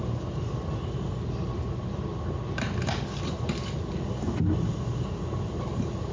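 Steady fan-like hum in a small kitchen, with a few light plastic clicks from a spice jar and its cap about two and a half seconds in, and one dull knock a little later.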